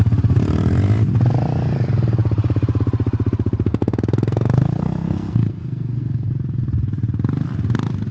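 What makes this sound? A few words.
quad engine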